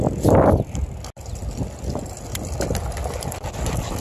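Wind and road noise on a phone microphone carried on a moving bicycle over asphalt, rough and uneven, with a louder breathy rush about half a second in. The sound cuts out for an instant just after a second in.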